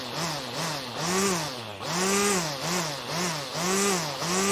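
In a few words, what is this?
small engine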